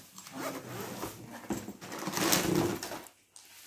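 Zip of a soft-sided fabric suitcase being pulled open around its edge in a few rasping strokes, the longest and loudest about two and a half seconds in.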